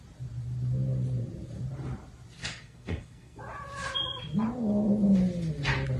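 Cat making long, low-pitched calls, several in a row, one of them rising and falling in pitch, with a short higher-pitched call about three and a half seconds in.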